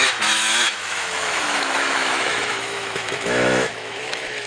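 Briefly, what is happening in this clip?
Enduro dirt bike engine riding past on a snowy track.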